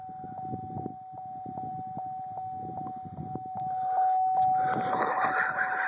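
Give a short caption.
Someone moving fast on foot through grass: irregular footfalls and rustling.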